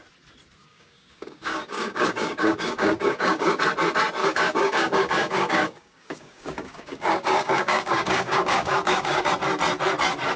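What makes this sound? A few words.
rasping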